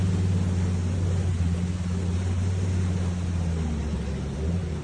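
Off-road vehicle's engine running steadily under load as it drives through deep floodwater, heard from inside the cab, with the water rushing and surging against the front of the vehicle.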